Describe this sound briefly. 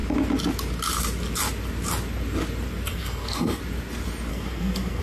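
A sharp crisp bite into a kerupuk cracker.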